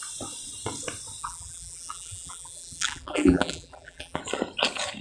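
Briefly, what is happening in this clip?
Close-up eating sounds: a person chewing crab and crispy rice, with wet mouth clicks and smacks.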